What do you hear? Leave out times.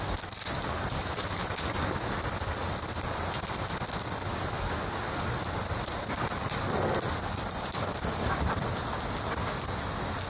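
Pork belly sizzling on a wire grill over burning charcoal.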